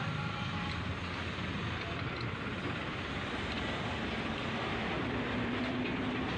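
Steady rumble of passing vehicle traffic, with a low drone rising out of it about four and a half seconds in and a light click near the end.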